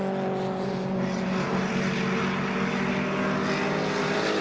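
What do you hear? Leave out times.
Historic GT and touring race cars running past on the circuit, their engines loud and continuous.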